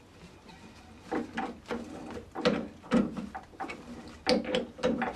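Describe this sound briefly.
Chuck key working the scroll of a three-jaw lathe chuck, tightening its jaws onto a steel test bar: small clusters of metallic clicks and scrapes.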